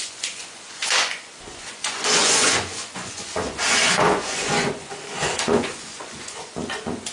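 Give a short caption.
Knocks and thumps of a wooden cornhole board being handled and flipped over on a workbench.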